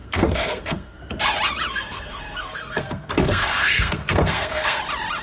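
Power window of a 1996–2000 Honda Civic moving on a worn-out window regulator: the motor runs with a wavering squeal and scrape, broken by several sharp clunks. The sound is the sign of a failing regulator, which the owner calls just terrible.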